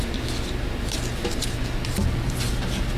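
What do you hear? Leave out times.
Topps baseball cards being flipped through and handled by hand: paper cards sliding and ticking against each other in a run of small, irregular clicks.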